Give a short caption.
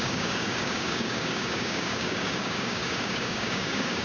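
Loud, steady rush of a large waterfall plunging into a churning pool.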